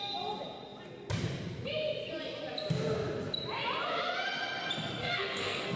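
A volleyball being struck, indoors on a gym court. A referee's whistle carries on until about a second in, then a sharp smack of the serve is heard, and a second hit follows about a second and a half later. After that, players and spectators shout and call out as the rally goes on, with the sound echoing around the hall.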